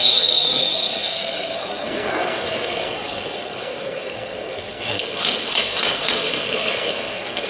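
Airsoft guns firing: about five sharp shots in quick succession over roughly a second, a little past halfway through. A high steady tone, like a whistle, stops about a second in.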